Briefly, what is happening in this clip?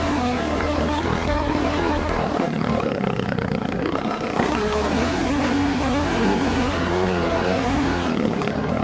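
Honda XR four-stroke single-cylinder dirt bike engine running under constantly changing throttle, its pitch repeatedly rising and falling as it accelerates and backs off, heard close up from the bike being ridden.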